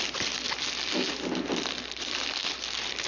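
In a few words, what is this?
plastic bag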